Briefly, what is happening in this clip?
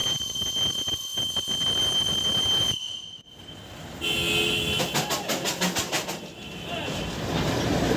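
Darjeeling Himalayan Railway steam locomotive.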